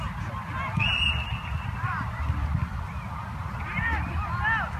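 Geese honking several times, the calls coming thicker in the second half, over a low rumble of wind on the microphone.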